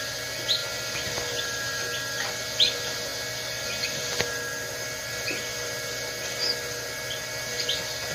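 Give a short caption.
Newly hatched chicks peeping faintly inside an egg incubator, over the incubator's steady hum.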